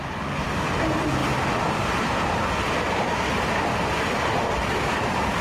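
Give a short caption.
A Great Western Railway Hitachi Intercity Express Train passing at speed.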